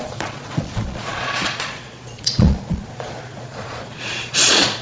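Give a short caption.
Handling noise from a football cleat being turned over and set down on paper towels: a few soft thumps and rustles.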